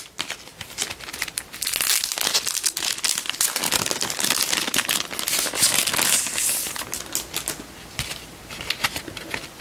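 Plastic packaging crinkling and crackling as it is pulled off an item by hand, in a run of quick, irregular crackles that are busiest in the middle and thin out near the end.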